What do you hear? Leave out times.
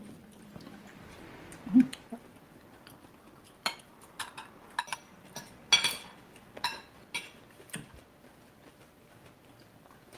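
Metal spoons and forks clinking and scraping against ceramic plates during a meal: scattered light taps.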